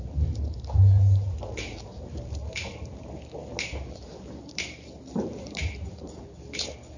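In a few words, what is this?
clicks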